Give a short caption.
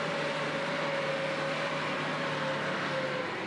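Terex TS-14B scrapers' Detroit Diesel 4-71 two-stroke engines running hard as the machines cut and haul dirt, with the engine pitch wandering up and down.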